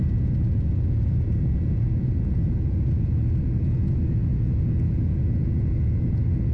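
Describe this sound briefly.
Jet airliner's turbofan engines at takeoff thrust, heard from inside the cabin during lift-off and the climb out: a loud, steady low rumble with a faint high whine above it.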